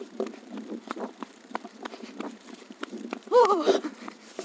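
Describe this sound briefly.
Running footsteps slapping on asphalt, with the handheld phone jostling and knocking in an irregular stream of thuds and clicks.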